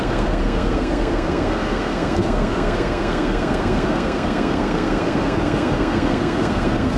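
Steady ambience of a packed, busy street: the bustle of a dense crowd on foot over a low, even rumble.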